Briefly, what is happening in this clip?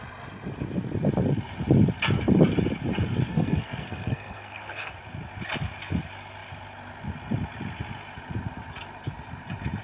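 Komatsu PC78UU mini excavator's diesel engine running steadily while it digs.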